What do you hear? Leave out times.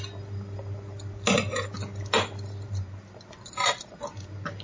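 A metal ladle stirring in a pot of dal, scraping and clinking against the pot's sides in bursts.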